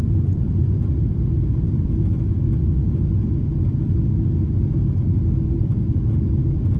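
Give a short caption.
Steady loud rumble of a Boeing 777-300ER heard from inside the cabin: the GE90 engines and the airflow around the fuselage, even throughout with a faint steady hum.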